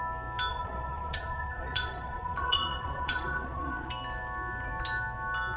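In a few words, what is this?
wind chime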